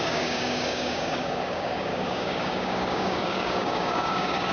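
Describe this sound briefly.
A motor engine running steadily over background noise.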